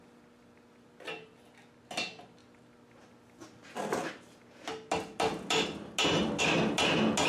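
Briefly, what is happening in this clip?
Hammer blows on a seal puller driving the old leather pinion oil seal out of a Land Rover Defender's Salisbury axle. A few faint taps and scrapes come first.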